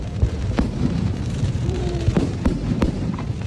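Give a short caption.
Aerial fireworks shells bursting in a series of sharp bangs, about six in all.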